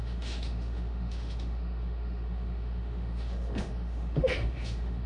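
House cats playing on a wooden floor over a steady low electrical hum: faint scattered paw taps, then one loud thump about four and a half seconds in as a cat pounces and lands.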